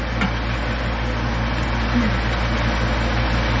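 Kitchen range hood fan running steadily on its highest setting, with burger patties sizzling in a frying pan beneath it.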